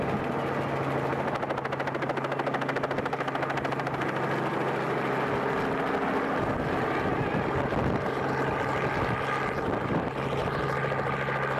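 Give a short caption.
Robinson R44 helicopter's rotor and piston engine running loudly with a steady hum as it comes down to land.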